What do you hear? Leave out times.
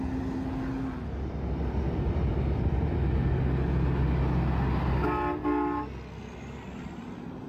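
Semi-truck train horns, multi-note air horns, blowing short blasts as tractor-trailers pass.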